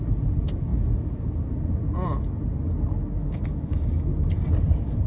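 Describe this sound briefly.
Steady low rumble of a running car, heard from inside the cabin.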